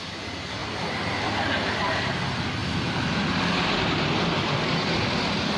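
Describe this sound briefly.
Road traffic: cars and motorcycles passing close by one after another, each engine swelling and fading as it goes past.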